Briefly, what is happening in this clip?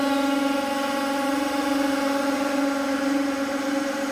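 Hydraulic press pump running with a steady whine while the press loads up to about 98 tonnes.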